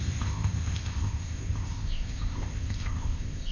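Outdoor ambience: a steady low rumble with a few faint, short bird chirps and a thin steady high tone, and one soft click about a second in.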